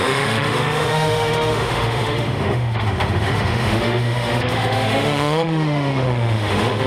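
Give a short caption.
Compact demolition derby car's engine running hard, its revs rising and falling over and over as the car is driven. Heard from inside the stripped-out cabin.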